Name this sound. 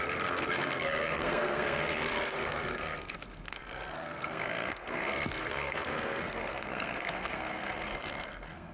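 motorcycle engine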